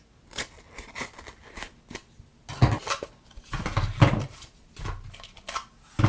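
Small cardboard boxes being opened and handled: paperboard scraping and rustling as box parts are pulled apart, with a few soft knocks as pieces are set down on the table, the loudest near the end.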